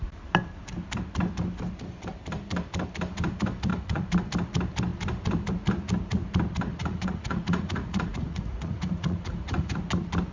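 Wooden pestle pounding coriander root, bird's eye chillies and garlic in an earthenware mortar: an even run of dull strokes, about four a second. It starts about half a second in and stops shortly before the end.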